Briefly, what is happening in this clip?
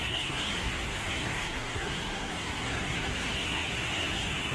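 Cyclone-force wind and driving rain, a loud steady rush with wind buffeting the phone's microphone.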